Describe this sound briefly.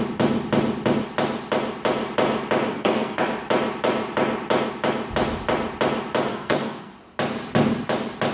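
Small hammer tapping a punch held against a car door panel to knock down the dent during paintless dent repair.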